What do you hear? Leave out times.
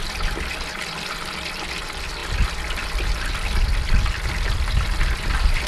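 Pieces of blue lingcod frying in a small saucepan of hot oil: a steady sizzle full of fine crackles.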